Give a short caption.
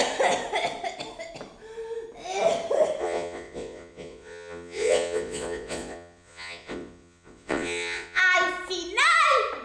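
A woman coughing and letting out wordless, broken cries.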